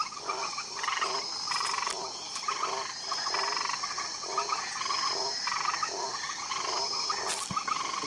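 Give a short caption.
Chorus of frogs croaking in rapid, overlapping pulsed calls.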